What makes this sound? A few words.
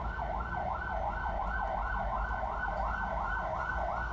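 siren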